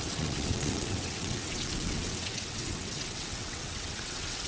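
Rain falling steadily in a thunderstorm, with a low rumble of thunder that eases off about halfway through.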